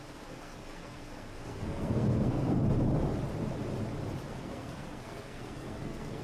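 Steady city rain, with a roll of distant thunder that swells about one and a half seconds in, peaks a second later and rumbles away over the next couple of seconds.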